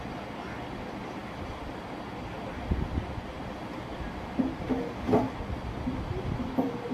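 A steady rumbling background noise, with a few low thumps of the camera being handled about three seconds in, then faint, muffled bits of voice in the second half.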